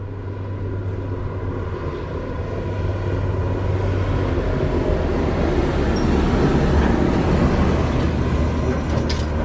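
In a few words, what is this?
engine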